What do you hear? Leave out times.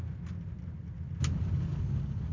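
Engine drone and rumble heard inside the cockpit of a Britten-Norman Islander, a light twin piston-engine aircraft, as it rolls out after landing and taxis.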